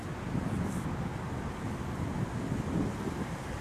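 A COTA city bus pulling in to a stop, its engine a low, steady rumble, with wind noise on the microphone.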